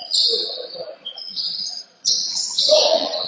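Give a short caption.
Rubber-soled sneakers squeaking on a gym floor: a quick run of short, high, flat-pitched squeals, with voices underneath.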